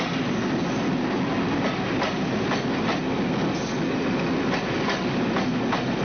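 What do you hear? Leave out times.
Passenger coaches running past at speed: a steady rumble of wheels on the track, with irregular clicks as the wheels cross rail joints and a few brief high squeals from the wheels.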